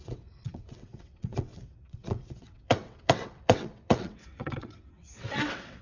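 Kitchen utensil knocks during food preparation: a run of sharp thunks, about two to three a second and loudest around two and a half to three and a half seconds in, then a short hiss about four and a half seconds in.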